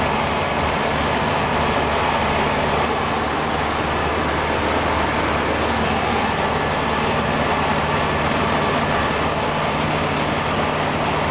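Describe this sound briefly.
Ursus tractor's diesel engine running steadily under way, heard close from the cab.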